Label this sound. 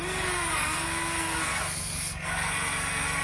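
RC excavator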